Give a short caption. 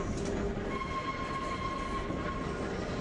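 Manx Electric Railway tram running with a steady rumble of wheels on rail, its wheel flanges screeching against the rails on very tight bends.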